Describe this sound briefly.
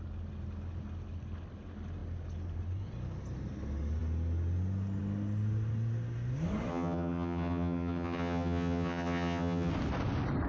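Yamaha FZR personal watercraft with a swapped-in GP1800 four-stroke engine running at steady cruising revs.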